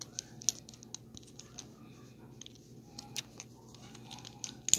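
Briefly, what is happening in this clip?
Close handling noise from fingers at the phone's microphone: rubbing, rustling and scattered small clicks of plastic Lego pieces.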